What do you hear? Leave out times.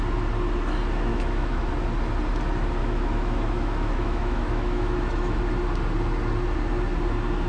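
Steady drone of a ship's machinery, with a constant low hum and a held tone that do not change.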